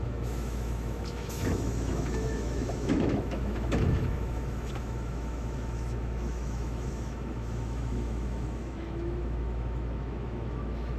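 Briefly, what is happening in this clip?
Inside an Osaka Metro 66 series subway car standing still: the steady low hum of its onboard equipment, with no traction-motor whine.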